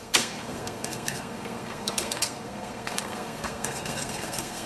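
Wire whisk rattling and scraping fast against the sides of a stainless steel saucepan, beating thickener into thin gravy. A couple of sharper clinks come in the first half second.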